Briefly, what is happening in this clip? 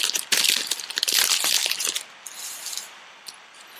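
A 2009 Donruss Rookies & Stars football card pack wrapper being torn open and crinkled.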